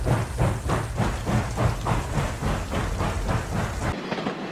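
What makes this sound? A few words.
steam locomotive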